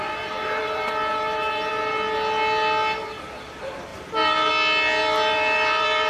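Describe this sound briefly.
WDP4D diesel locomotive's multi-tone air horn sounding in long, steady blasts.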